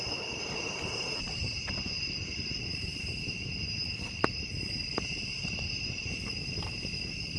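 Crickets chirping in a steady chorus, over the low crackle of a log campfire with a sharp crack about four seconds in.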